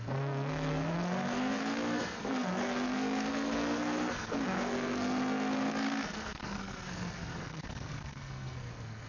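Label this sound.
car engine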